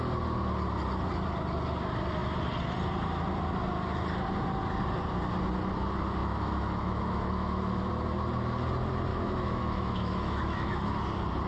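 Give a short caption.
Indoor go-kart's engine, heard from on board, revving up and falling back over and over as the kart accelerates and brakes through the corners. Its tyres squeal briefly on the polished floor in several of the turns.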